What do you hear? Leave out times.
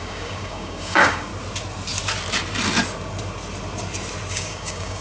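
Small clicks and rustles of spice jars being handled, twisted open and shaken over a plastic tub.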